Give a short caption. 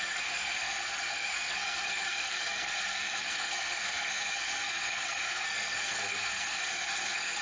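Drummond 1 HP cast-iron shallow well pump running steadily, its electric motor giving a constant whine as it pumps water and builds pressure in the system.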